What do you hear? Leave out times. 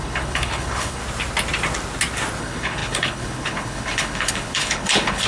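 Irregular small metallic clicks and clinks of nuts and lock washers being handled and fitted by hand onto the engine's mounting bolts.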